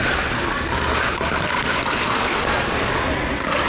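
Basketball game sound in a gym: a ball bouncing on the court and scattered knocks amid the general hubbub of crowd and player voices.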